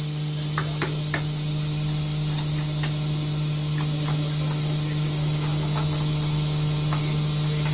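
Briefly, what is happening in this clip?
A steady low electrical hum with a thin, even high whine, as from a running electric motor.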